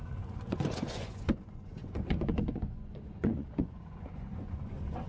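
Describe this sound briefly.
Boat's outboard motor idling with a steady low hum, under a string of sharp knocks and clunks from handling on board.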